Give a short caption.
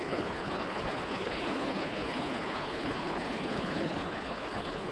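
Ocean surf washing onto a beach.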